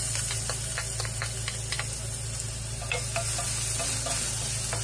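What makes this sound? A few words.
frying onion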